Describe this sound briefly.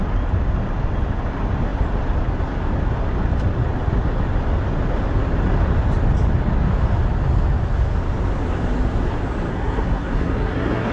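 A road vehicle driving, with a steady low rumble of engine and road noise.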